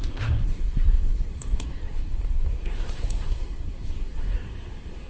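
A few faint, light clicks and taps at irregular intervals over a low rumble.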